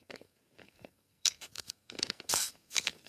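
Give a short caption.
Plastic cat-treat bag crinkling and rustling in irregular bursts as a cat pushes its head into it.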